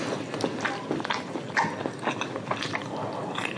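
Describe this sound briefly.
Close chewing and biting sounds of people eating fried rice and chilli chicken by hand: many small wet clicks and smacks of mouths and fingers.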